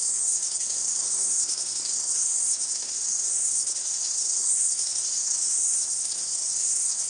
Hunua Ranges, New Zealand - Rosella & Cicadas
7 September 2008, ~10:00